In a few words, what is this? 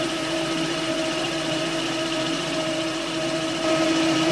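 lathe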